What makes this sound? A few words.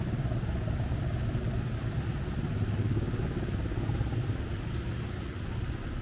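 street ambience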